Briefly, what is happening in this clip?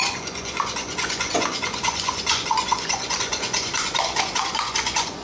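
Wire whisk beating eggs in a small glass bowl: a rapid, uneven run of light metal-on-glass clicks and taps, some with a brief ring.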